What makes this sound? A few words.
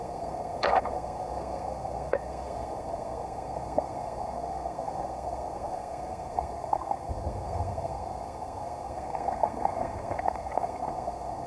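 river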